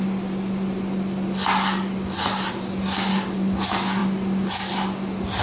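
Kitchen knife chopping ginger on a plastic cutting board: six even cuts a little under a second apart, starting near one and a half seconds in, the first the loudest. A steady low hum runs underneath.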